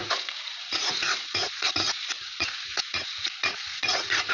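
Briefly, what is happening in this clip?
Steel spatula scraping and tapping against a metal kadhai as boiled potatoes and spices are stirred and fried in a little oil, with a light sizzle underneath.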